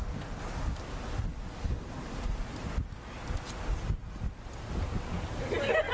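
Wind buffeting the microphone: a loud, gusty low rumble that swells and dips.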